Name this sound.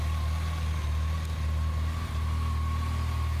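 motorcycle engine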